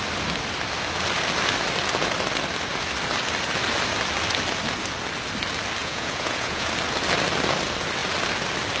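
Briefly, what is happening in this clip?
Heavy rain pouring down steadily, a dense, even hiss of drops.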